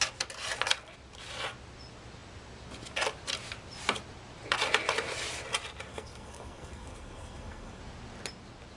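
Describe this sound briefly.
A cat pawing and scratching at a cardboard Cat Amazing treat-puzzle box. The scratchy clicks and rattles come in three bunches.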